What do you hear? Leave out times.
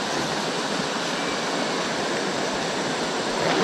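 Steady rushing noise of a river flowing over a stony bed.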